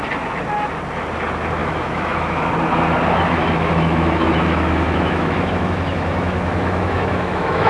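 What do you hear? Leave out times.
Car engines running and accelerating on the road, in a string of shots cut together.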